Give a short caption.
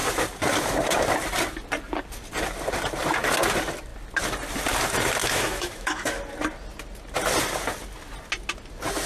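Black plastic garbage bags crinkling and rustling as they are pulled open and rummaged through by hand, with a dense crackle of small clicks.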